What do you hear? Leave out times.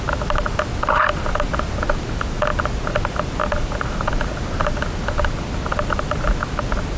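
Close-up rubbing, scraping and clicking of a body-worn action camera against clothing and gear as the wearer moves, a dense patter of small clicks.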